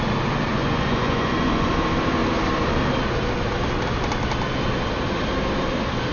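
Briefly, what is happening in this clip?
A KMB double-decker bus's diesel engine and gearbox running while the bus is under way, the engine note rising and falling.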